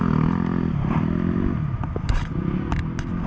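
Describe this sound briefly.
Dirt bike engines revving up and down again and again, with scraping and clatter as sticky clay is dug by hand out of a mud-packed front wheel and fork.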